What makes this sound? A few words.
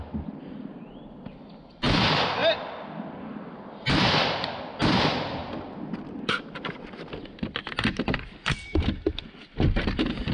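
rifle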